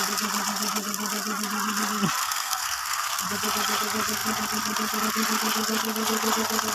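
Plastic toy dump trucks' geared wheels whirring steadily with a fast rattle as they are pushed along concrete. The whir stops about two seconds in, its pitch dropping, and starts again a second later.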